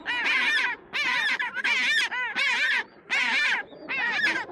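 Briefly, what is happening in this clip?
African penguin braying: a donkey-like series of about a dozen rhythmic honking calls.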